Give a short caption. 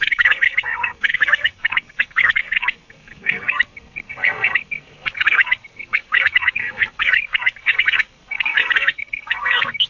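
Common quail (batair) calling over and over.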